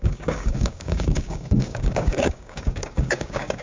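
Inflated rubber balloons being handled and twisted together at the necks, making a string of irregular hollow thumps and rubbing knocks.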